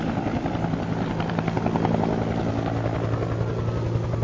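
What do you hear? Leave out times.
Firefighting helicopter's rotor and turbine engine running steadily, a drone with fast, regular blade chop.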